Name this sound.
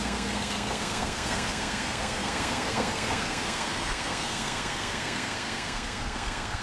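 rain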